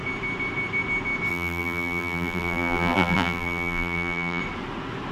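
Northern line 1995 Stock tube train at a platform: a high steady door-warning tone sounds while the sliding passenger doors close, meeting with a thud about three seconds in, over the steady hum of the standing train.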